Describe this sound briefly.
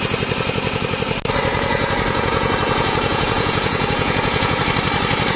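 Two-wheel power tiller's engine running steadily with a fast, even thudding beat as the tiller drags a leveling board through the paddy mud.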